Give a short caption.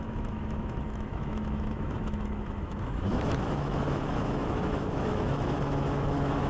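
Small engine of a radio-controlled Zlin model airplane running in flight, heard from a camera on the wing over steady wind rush.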